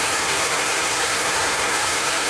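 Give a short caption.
Steady, even background hiss with a constant low hum.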